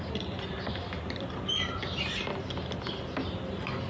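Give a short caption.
Scattered light clicks and taps from a ringneck parakeet at its wire cage as it goes for a plastic bottle.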